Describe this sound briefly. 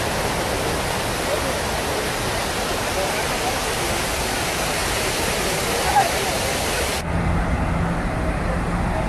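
Fountain water falling down a wall into its stone basin, a steady splashing rush.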